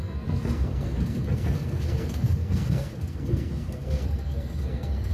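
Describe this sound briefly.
Cabin noise of a Belkommunmash BKM 802E low-floor tram under way: a steady low rumble of wheels on rail, with a faint high steady whine running through it.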